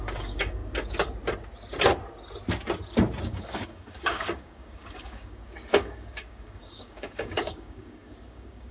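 Irregular clicks, taps and knocks as a tractor seat is handled and bolts are fitted into the bolt holes in the back of its seat pan. A few louder knocks stand out among lighter taps.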